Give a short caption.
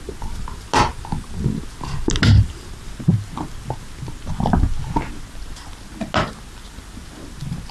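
Alaskan Malamute gnawing a big turkey bone: irregular chewing with scattered crunches of teeth on bone, and a few louder sharp cracks.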